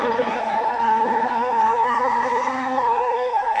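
Stadium siren sounded for a touchdown, wailing as one long tone: it climbs in pitch over the first second, holds, and slowly sinks toward the end.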